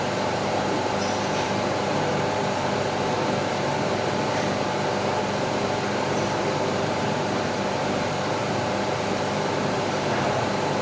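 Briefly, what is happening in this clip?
Steady murmur of a crowd over a constant mechanical hum.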